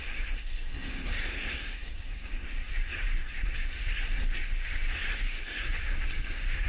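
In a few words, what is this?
snow sliding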